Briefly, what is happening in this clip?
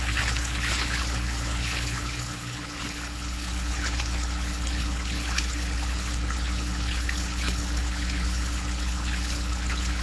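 Water trickling and lapping in a backyard spa, with many small splashes and ticks as a raccoon wades and dabbles at the edge, over a steady low hum.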